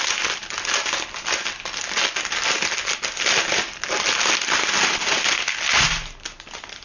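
Clear plastic wrapping and foil drill packets crinkling as the bag is pulled off a strip of diamond painting drill packets, with one louder crackle about five and a half seconds in, then quieter.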